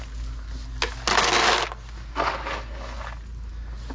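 Dry sheep feed being poured into a container: a sharp click about a second in, then a loud rattling rush of feed and a shorter second rush.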